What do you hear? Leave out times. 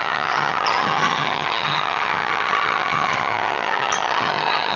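Volleyball being played in a large hall: scattered sharp ball contacts and short sneaker squeaks over a steady, loud din of many voices from players and spectators.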